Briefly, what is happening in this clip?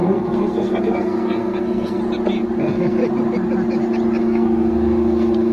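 Hand socket wrench on an extension working the steering-column bracket bolts.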